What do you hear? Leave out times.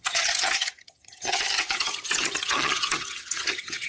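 A few faint clicks.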